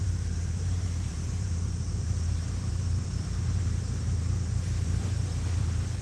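Abukuma-class destroyer escort JS Tone under way, its engines giving a steady low drone with an even hiss above it.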